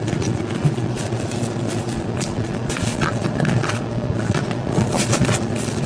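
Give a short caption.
Kitchen scissors and a knife cutting raw chicken in a stainless-steel sink: scattered sharp snips and clicks of the blades and of metal on the steel, with the wet tearing of skin and meat pulled apart by hand. A steady low hum runs underneath.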